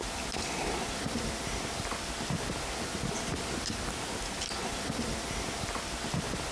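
A few faint clicks of a metal fork against an open sardine tin as the fish are lifted out, over a steady low background noise.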